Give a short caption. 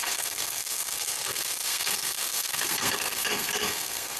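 Bread cubes sizzling in melting butter in a stainless steel frying pan.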